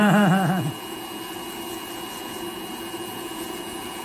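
A podiatry electric nail drill runs steadily with a constant-pitch hum as its small burr grinds down a toenail. Over it, about the first second, comes a brief, loud burst of laughter.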